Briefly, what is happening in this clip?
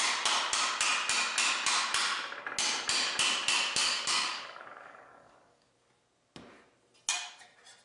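Steel hammer beating a 16-gauge cold-rolled steel fender blank over a sandbag to rough in its shape.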